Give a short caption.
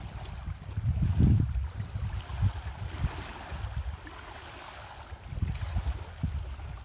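Small waves of lake water lapping on a stony shore.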